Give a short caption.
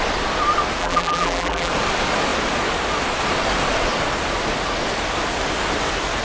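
Ocean waves breaking gently on a shore.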